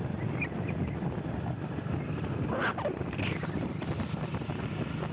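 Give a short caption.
Motorcycle engine running steadily while riding, with strong wind rushing over the microphone.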